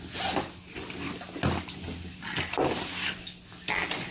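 Scissors cutting and scraping at a cardboard toy box: a series of short rasping cuts with a few sharp snaps, the sharpest a little under three seconds in.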